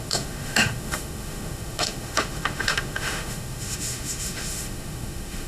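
Plastic brush handles clicking and knocking into a small white plastic IKEA cable holder as two mini cleaning brushes are slotted in: a quick run of about seven sharp light clicks, the first two loudest, then a soft brushing rustle.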